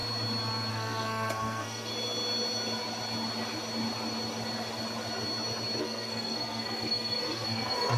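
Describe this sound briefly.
Bagless upright vacuum cleaner running with a steady motor hum and high whine.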